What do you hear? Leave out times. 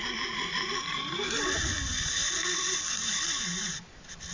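Underwater sound from a fishing camera housing being pulled through lake water: water hiss over the camera with a wavering hum underneath.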